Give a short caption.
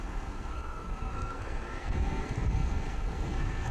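Traxxas X-Maxx electric RC monster truck heard from on board: its brushless motor and drivetrain whining, the pitch rising and falling with the throttle, over a steady low rumble from the tyres on rough ground.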